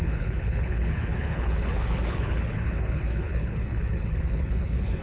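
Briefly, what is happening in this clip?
Steady low rumble of a city bus's engine and tyres heard from inside the cabin while driving.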